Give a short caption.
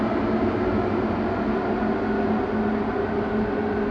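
Eurostar Class 373 high-speed train pulling away, its motors whining in several tones that slowly climb in pitch as it gathers speed. The sound fades steadily as the train draws away.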